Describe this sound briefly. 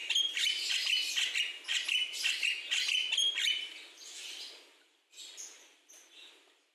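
Javan myna singing: a run of sharp, clicky notes.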